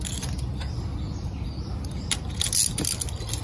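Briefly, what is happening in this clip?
Small metal clinks of nuts and bolts being handled on a sickle bar mower's cutter bar.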